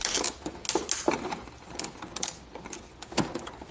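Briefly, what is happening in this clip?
Thin clear plastic blister packaging crinkling and crackling as mini football helmets are pried out of their moulded pockets, in irregular bursts with quieter pauses between, with small clicks and clacks of the plastic helmets.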